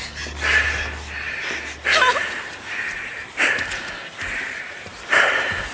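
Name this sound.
breathing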